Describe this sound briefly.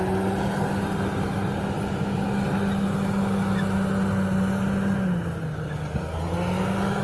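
Crawler bulldozer's diesel engine running steadily at high revs while the dozer pushes earth.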